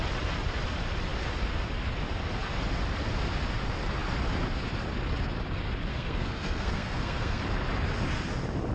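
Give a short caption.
A car driving along a gravel road, heard as steady wind rush on an outside microphone over the low rumble of tyres on gravel.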